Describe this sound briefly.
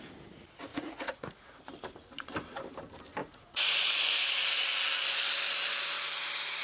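Ryobi bench belt sander grinding a wooden knife-handle blank.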